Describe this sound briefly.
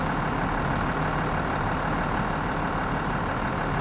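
2003 Mack CX613 tractor's turbocharged diesel engine idling steadily, heard up close in the open engine bay.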